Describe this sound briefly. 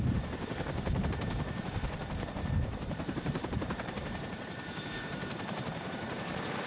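Tandem-rotor CH-47 Chinook helicopters running: continuous rotor blade chop with a steady high whine from the turboshaft engines.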